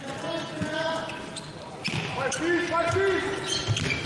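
Handball match sound in an empty sports hall: the ball knocking on the court floor as it is dribbled and passed, the sharpest knock about two seconds in, with players shouting to each other and no crowd noise.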